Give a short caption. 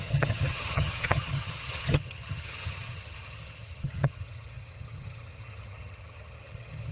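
Whitewater rushing and churning around a kayak in a weir rapid, with wind buffeting the microphone.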